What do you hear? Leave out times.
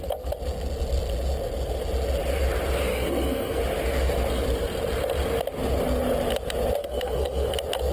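Wind and rolling road noise on a bicycle-mounted camera, a steady low rumble with frequent sharp clicks and rattles as it goes over bumps.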